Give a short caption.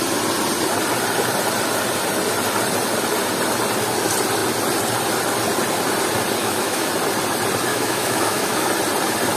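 Steady rush of falling water from a waterfall, an even hiss and roar that does not change.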